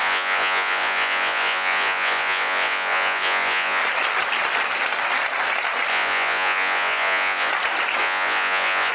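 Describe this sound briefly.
Audience applauding steadily, a dense, even clapping that holds throughout.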